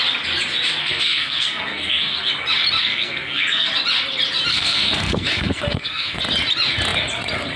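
Many caged pet birds in a breeding room, parrots such as lovebirds and budgies along with finches, chattering and squawking continuously in a dense din. A few sharp knocks come about five to six seconds in.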